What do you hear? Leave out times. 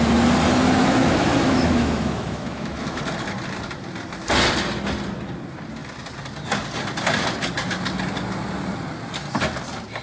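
Natural-gas side-loader garbage truck running while its automated arm lifts curbside carts and dumps them into the hopper. The engine revs up and back down as the arm works, with several loud knocks and bangs as the carts hit and empty.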